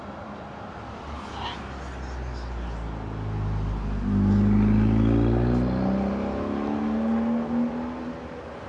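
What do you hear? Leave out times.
City street traffic with trams and cars passing.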